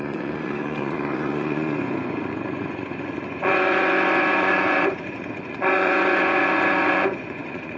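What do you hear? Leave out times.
The sound module of an RC Land Rover D90 Defender crawler playing a simulated engine: running steadily.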